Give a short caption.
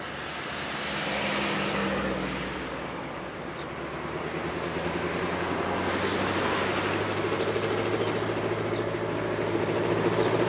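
Class 661 diesel-electric locomotive (an EMD G16 with a 16-cylinder two-stroke engine) pulling a passenger train away from the station, its engine note building as it comes closer and passes.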